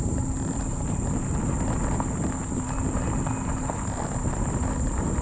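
Wind rumbling on the microphone and fat tyres rolling on pavement while riding an electric bike, with scattered small knocks from the bike and a steady high thin tone throughout.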